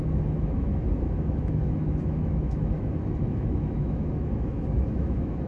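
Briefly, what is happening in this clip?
Delta Airbus A321 rolling on the ground after landing: a steady low rumble of the idling engines and rolling wheels, with a steady hum that fades and returns.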